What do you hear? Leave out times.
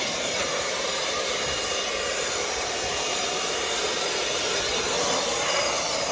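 Milwaukee M18 cordless battery leaf blower running steadily, its air blast blowing packed dirt and leaves out of an air-conditioner condensing unit.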